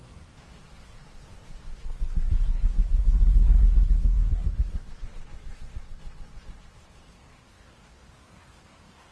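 Steady rain with a long, low roll of thunder that builds about half a second in, is loudest for a couple of seconds, then dies away, leaving only the rain.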